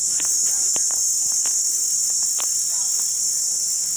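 Steady high-pitched chorus of forest insects, an unbroken shrill drone, with a few faint clicks scattered through it.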